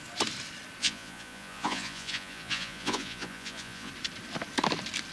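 Tennis point on a clay court: a serve followed by a rally, heard as a string of sharp ball strikes off racket strings and ball bounces, one every half second to second. A faint steady high tone runs underneath.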